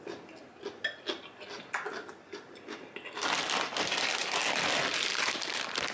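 A plastic salad-kit bag crinkling loudly as it is picked up and handled, starting about halfway through, after a few faint chewing clicks.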